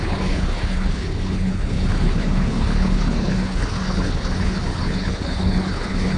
Linsen Rd., Yilan City - walking on the Road
walking on the Road, Traffic Sound, Hot weather
Sony PCM D50+ Soundman OKM II
Yilan City, Yilan County, Taiwan, 5 July 2014